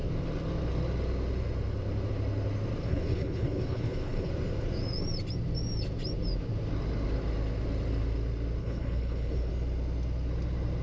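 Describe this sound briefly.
Semi-truck diesel engine and drivetrain droning inside the cab while driving and upshifting a 10-speed manual transmission.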